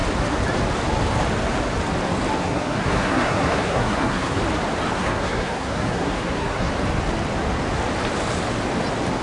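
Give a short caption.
Wind buffeting the microphone over the rush of water along a moving boat, a steady noise with gusty low rumbling.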